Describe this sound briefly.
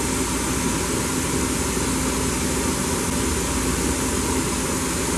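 Toyoda FV1165 CNC vertical machining center running: a steady mechanical hum holding a couple of constant tones.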